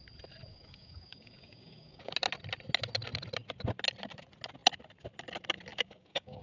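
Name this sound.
power tool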